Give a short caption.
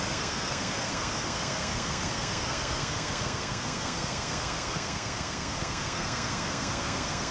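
Waterfalls of the Krka River, white water cascading over mossy rock steps, with a steady rushing roar.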